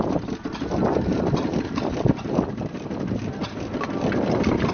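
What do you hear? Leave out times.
Vintage stationary engines running, a busy mix of engine beats and mechanical clatter with many short knocks.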